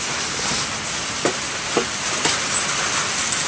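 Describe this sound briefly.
A tipped-over metal bird feeder knocking and scraping against wooden deck boards as it is jostled: a few separate knocks.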